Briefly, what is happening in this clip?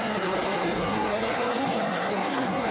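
A field of compact dirt-track race cars running together at speed.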